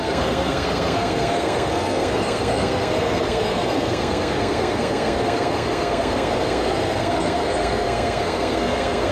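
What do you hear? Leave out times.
Train running on the rails: a loud, steady rush of wheel and track noise, with no clear clickety-clack rhythm.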